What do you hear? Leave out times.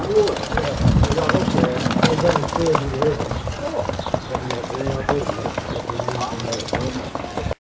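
Small metal-wheeled log cart rolling over a brick path, its wheels giving irregular clicks and knocks over the pavers.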